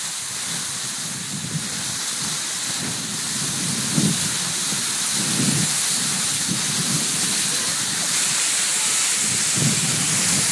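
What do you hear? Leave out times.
Steady hiss of skis gliding over groomed snow, with a few short low rumbles along the way.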